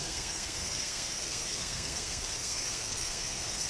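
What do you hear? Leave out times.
Steady heavy rain with rolls of thunder.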